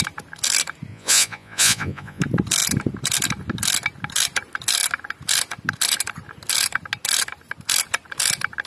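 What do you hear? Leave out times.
Ratchet pawl of a hand-operated lever hoist (lever block) clicking as the lever is worked back and forth, hauling the chain in to tension a wire-mesh fence.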